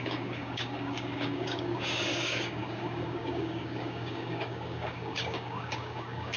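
Someone eating by hand: scattered small clicks and smacks of chewing and of fingers working rice and noodles on a plate, over a steady low hum. A brief hiss sounds about two seconds in.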